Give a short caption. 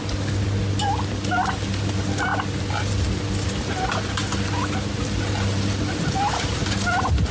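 Flock of domestic turkeys calling.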